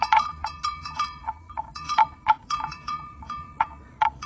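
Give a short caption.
A metal bell worn on a water buffalo's neck clanks in irregular runs of quick strikes with short pauses between, ringing as the animal moves its head while grazing.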